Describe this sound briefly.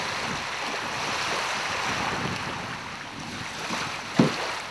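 Wind on the microphone and small lake waves lapping, with a few sharp knocks from a small wooden sailboat's masts and rigging being handled as the masts are stepped.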